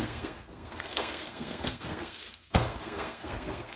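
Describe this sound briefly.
Hands crunching and sifting through crushed gym chalk, a soft, continuous gritty crunch.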